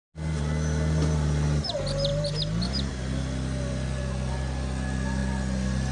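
JCB 3DX backhoe loader's diesel engine running steadily, its pitch stepping up a little about two and a half seconds in as the revs rise. A bird calls briefly around two seconds in with a few short high chirps.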